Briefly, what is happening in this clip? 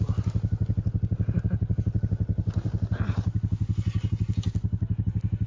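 A small engine idling steadily with an even, rapid putter.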